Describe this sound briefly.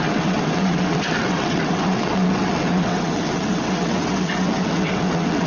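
Tomato-onion masala frying in a large metal pot, sizzling as a long metal ladle stirs it and scrapes the pot now and then, over a steady low hum.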